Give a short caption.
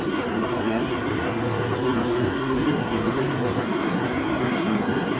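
R160 subway car with Alstom propulsion running at speed through a tunnel, heard from inside the car: a steady, loud noise of wheels on rail and running gear, with a faint steady tone from the traction motors.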